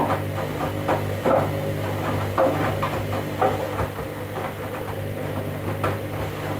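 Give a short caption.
Candy front-loading washing machine turning its drum for a wash tumble.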